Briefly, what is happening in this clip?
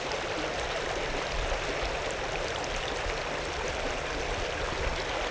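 Yampa River water flowing in a steady rush.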